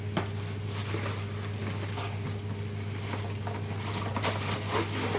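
Cardboard box flaps and a clear plastic bag rustling and crinkling as an electric kettle is lifted out of its packaging, with a few light knocks, over a steady low hum.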